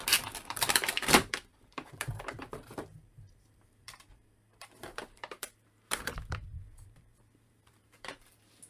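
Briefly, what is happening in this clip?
Thin clear plastic blister packaging crinkling and crackling as it is bent and pulled away from an action figure, thick with sharp clicks.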